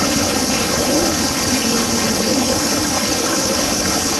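Steady high-pitched chorus of insects, with faint distant voices murmuring underneath.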